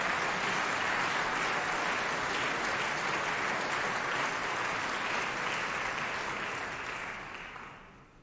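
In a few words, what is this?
applause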